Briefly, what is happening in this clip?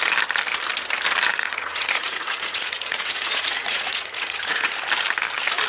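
Marbles rolling and clattering through a large transparent plastic marble run.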